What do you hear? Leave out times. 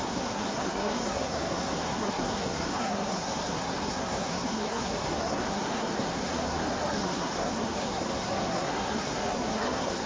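BR Standard Class 7 'Britannia' steam locomotive No. 70013 Oliver Cromwell standing with steam escaping around its cylinders and driving wheels: a loud, steady hiss, with a low rumble that comes and goes.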